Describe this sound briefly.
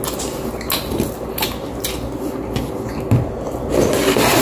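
Close-miked eating and table-handling sounds: chewing crisp deep-fried potato tacos, with small clicks of hands and plates.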